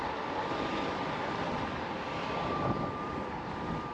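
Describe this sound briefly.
Steady rushing wind and road noise of a Kaabo Wolf King GT dual-motor electric scooter at speed, with thin motor whines that glide up and down in pitch as the speed changes.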